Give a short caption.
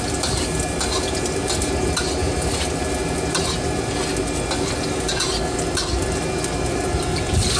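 Noodles stir-frying in a wok: a steady sizzle with a metal spatula clanking and scraping against the pan in quick, irregular strikes.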